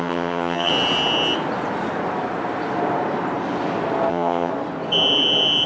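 Two short, steady, high-pitched buzzer tones about four seconds apart, the second louder, over the steady rumble of a subway station with trains.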